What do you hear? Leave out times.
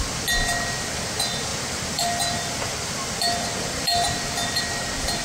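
About a dozen light, scattered clinks of a small hard object.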